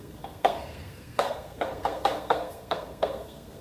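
Chalk tapping and scraping on a blackboard as a line of words is written: a quick, uneven run of sharp taps, about a dozen, coming thicker after the first second.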